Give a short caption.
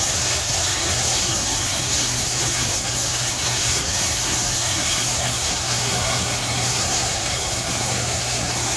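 Diesel engines of a John Deere sugarcane harvester and the tractor beside it, running steadily under load while the harvester cuts cane.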